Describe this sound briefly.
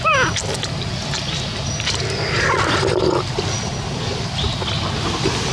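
Macaque calls.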